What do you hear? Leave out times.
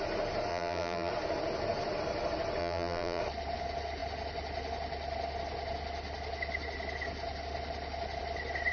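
Mini lathe running steadily, its motor and drive turning the chuck.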